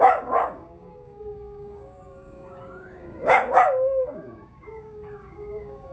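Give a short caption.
Dogs howling together.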